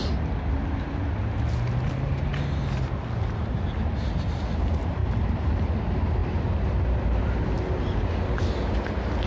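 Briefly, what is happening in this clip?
Street ambience.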